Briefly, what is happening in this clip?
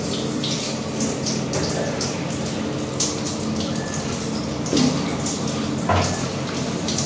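Water running from a handheld shower and splashing over a wet baby monkey and a plastic toilet lid, a steady spray with a few short, sharper splashes or knocks.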